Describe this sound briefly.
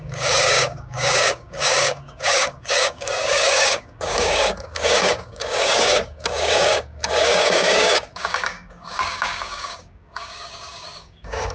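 Cordless drill boring holes into plastic bottles, run in many short bursts with brief pauses between them.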